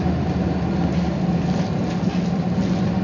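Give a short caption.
Inside a PAZ-32054 bus.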